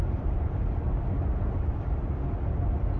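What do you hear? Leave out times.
Steady low rumble of a car's tyres and engine on the road, heard from inside the cabin while driving.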